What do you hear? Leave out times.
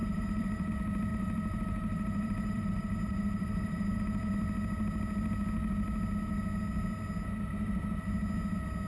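Bell 206 JetRanger helicopter heard from inside the cockpit: its Allison 250 turboshaft engine and rotor running steadily, a constant whine over a deep drone.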